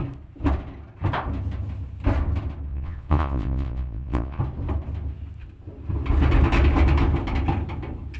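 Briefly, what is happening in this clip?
Irregular scraping, rubbing and knocks from a hand working inside the stainless steel drum of a commercial LG clothes dryer.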